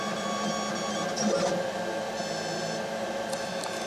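A 3D printer running the early layers of a print, its stepper motors whining in several steady tones whose pattern shifts every second or so as the head moves. There is a short louder burst about a second in, and a few sharp clicks near the end.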